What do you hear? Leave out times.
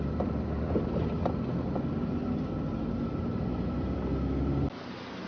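Engine and road noise inside the cabin of a moving car, a steady low hum with a few short knocks and rattles.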